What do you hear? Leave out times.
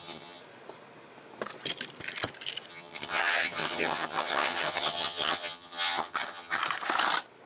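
Plastic shrink wrap being torn and crinkled off sealed trading-card boxes.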